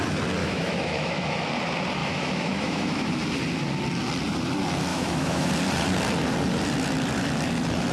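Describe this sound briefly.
Dirt bike engines running on an enduro course, a steady engine drone that rises and falls, with crowd voices behind.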